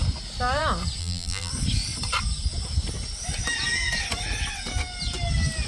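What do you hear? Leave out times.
A rooster crowing.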